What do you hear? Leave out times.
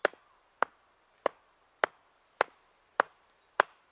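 Small axe striking the top of an upright wooden stake, driving it into the ground.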